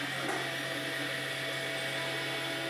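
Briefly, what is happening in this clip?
CNC coil-winding machine running, its spindle and stepper motors giving a steady whine with several high tones.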